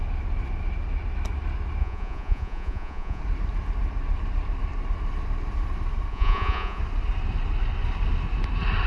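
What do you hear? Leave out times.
Harbour tug's diesel engines working up to push against a container ship's hull.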